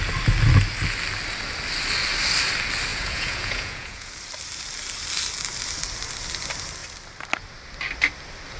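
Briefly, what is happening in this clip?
Seasoned beef belly sizzling loudly in a small skillet over a wood fire.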